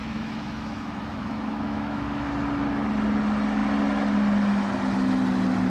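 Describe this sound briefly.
Sports cars driving hard past a trackside microphone one after another: a Nissan 370Z Nismo, a Porsche 911 GT2 RS and a BMW E46 coupe. Their engine notes rise and fall through gear changes.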